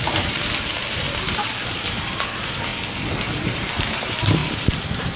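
Chopped vegetables sizzling in hot oil in a non-stick wok as they are stir-fried with a steel ladle: a steady frying hiss with a few knocks on the pan, at the start and again near the end.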